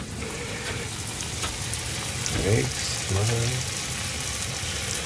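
Eggs, slices of Spam with bacon and tomato halves sizzling together in a steel frying pan, a steady crackling hiss of frying.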